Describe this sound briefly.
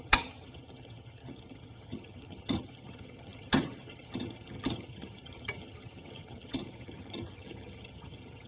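Butter frying quietly under a grilled cheese sandwich in a nonstick frying pan.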